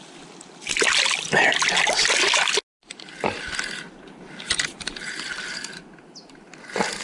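Water splashing and sloshing in shallow lake water as a trout is let go by hand: a loud stretch of splashing that cuts off suddenly about three seconds in, then a few softer sloshes.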